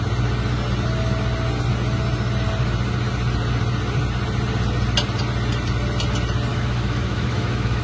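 Steady low drone of a fishing boat's engine running, with a few faint clicks past the middle.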